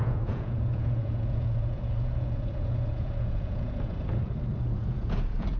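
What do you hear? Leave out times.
City street traffic heard from a moving bicycle: engines of passing cars and trucks over a steady low rumble, with a few sharp clicks.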